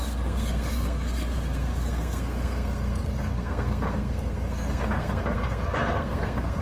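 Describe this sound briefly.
Hitachi tracked excavator at work: its diesel engine running steadily under load.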